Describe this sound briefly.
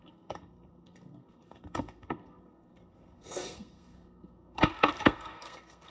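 Sharp clicks and knocks of a glass food-storage container with a snap-lock plastic lid being latched and handled on a stone countertop.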